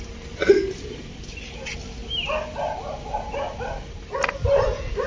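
A dog yelping: one sharp yelp about half a second in, followed by scattered softer yips and whines.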